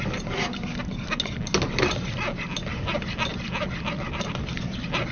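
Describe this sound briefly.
Wire whisk stirring a béchamel white sauce in a saucepan as it thickens toward the boil: repeated swishing strokes through the liquid and against the pan, over a steady low hum.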